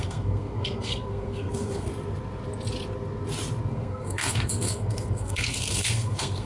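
Onion being peeled by hand: irregular crisp crackles and scrapes of the papery skin. The crackles are sparse at first and become busier and louder from about halfway.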